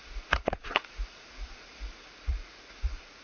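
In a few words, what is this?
footsteps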